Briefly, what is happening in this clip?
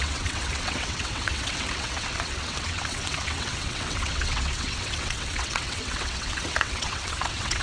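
Steady rain, with many individual drops ticking on a surface.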